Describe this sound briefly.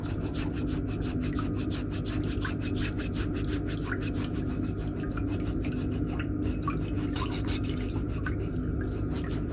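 Metal foot file rasping dry, callused skin on the sole and heel, in quick, steady back-and-forth strokes.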